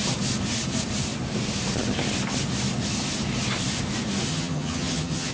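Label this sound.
whiteboard eraser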